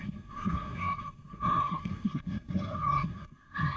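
Girls' voices calling out in a string of long, high-pitched, drawn-out shouts, over a low murmur of adult voices.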